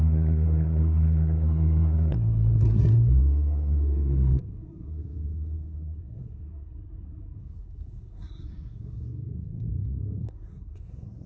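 Steady, loud low rumble of a car running, heard close to the microphone. It drops abruptly to a much lower level about four seconds in, and steps down again near the end.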